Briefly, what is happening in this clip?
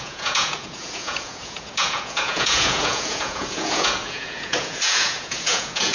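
Hand trowel scraping sand-and-plaster mix off a hawk and working it into a wall chase.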